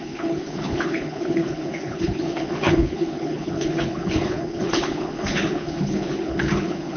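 Footsteps scuffing and crunching over loose rock on the wet floor of a mine tunnel, irregular knocks and scrapes, with water dripping over a steady low hum.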